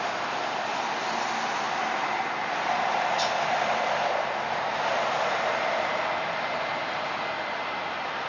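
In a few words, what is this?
jet engine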